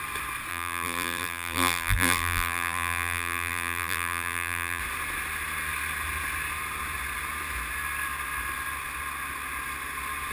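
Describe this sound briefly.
ATV (quad) engine running at trail speed, its pitch rising and falling with the throttle, with several sharp knocks as the machine jolts over bumps in the dirt trail.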